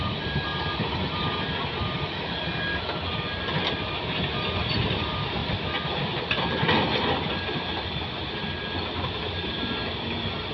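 Two heavy-vehicle reversing alarms at slightly different pitches beeping in short, alternating pulses over the steady running of diesel earthmoving machinery: tracked excavators and tipper trucks. A brief louder clatter comes about two-thirds of the way through.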